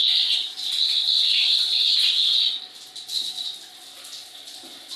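Water running from a newly installed bath-shower mixer, a steady high hiss that cuts off suddenly about halfway through as the lever is turned.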